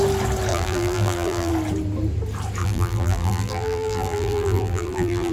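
Shower water spraying and splashing into a filled bathtub, easing off briefly about two seconds in. Twice, a clear tone slowly falls in pitch over about two seconds.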